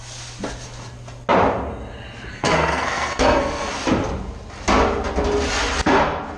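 Large hollow metal powder cans knocking against each other and against steel rack frames as they are pushed into place: a series of sharp, ringing metal knocks about a second apart.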